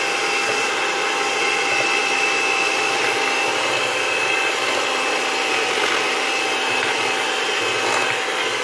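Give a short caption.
Electric hand mixer running steadily with a constant whir, its beaters churning butter, sugar and egg in a ceramic bowl until combined.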